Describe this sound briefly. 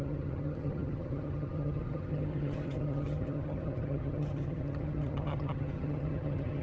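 Steady low rumble of a car driving along a road at speed, with engine and tyre noise heard from inside the cabin.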